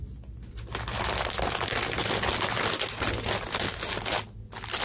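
Clear cellophane bag crinkling loudly as it is handled and opened around a stack of paper goods. It starts about half a second in, stops briefly near the end, then starts again.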